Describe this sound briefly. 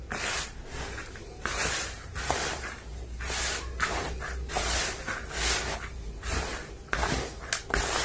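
A hand stirring and scooping a dry, crumbly fishing-bait mix of dried fish and oil cake in a plastic bowl.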